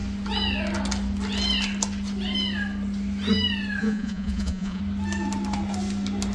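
A cat meowing about six times, roughly once a second, each call rising and then falling in pitch, over a steady low hum.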